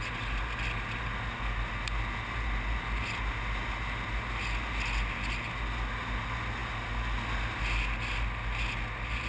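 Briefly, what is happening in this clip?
Steady rush of wind and road drone from a vehicle driving at speed, with a low rumble throughout, picked up by a camera mounted on the outside of the vehicle.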